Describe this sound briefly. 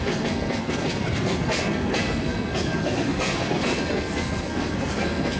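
Cars of a long mixed freight train rolling past close by: a steady rumble of steel wheels on rail with clickety-clack as the wheels cross rail joints.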